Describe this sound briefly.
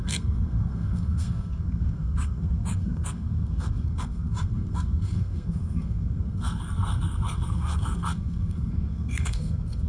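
Fountain pen nib scratching on paper in a series of short strokes.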